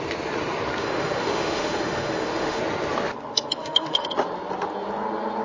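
Riding noise of a RadRover electric fat-tire bike: a steady rush of wind and tyre noise. About three seconds in, it drops suddenly to a quieter bed with a quick run of light clicks and a faint low hum rising in pitch.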